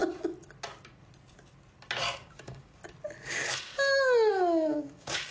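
A woman laughing in short breathy bursts, with a long high vocal note sliding down in pitch for about a second near the end, and a few light taps early on.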